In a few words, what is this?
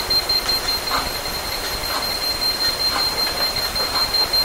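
EMF meter alarm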